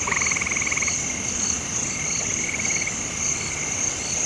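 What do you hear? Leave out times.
Night chorus of frogs and insects.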